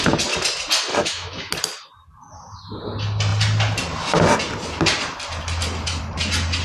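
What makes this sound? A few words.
clatter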